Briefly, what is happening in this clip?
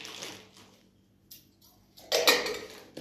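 Kitchen handling noises from a cardboard box and a metal teapot: a couple of short rustling scrapes.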